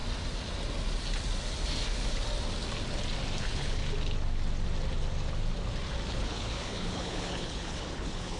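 Traffic on a rain-wet city street: tyres hissing on the wet road over a low engine rumble, swelling about halfway through as a vehicle passes close.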